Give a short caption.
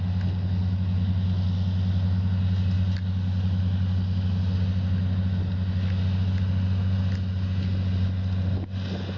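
Dewulf RA 3060 self-propelled potato harvester working in the field.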